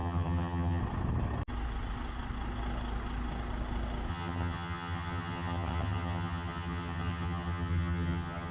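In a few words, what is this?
truck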